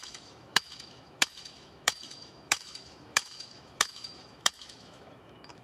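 Hand post pounder driving a metal greenhouse corner post into the ground: eight sharp metal-on-metal blows, about one and a half a second, each with a brief ringing, stopping about four and a half seconds in.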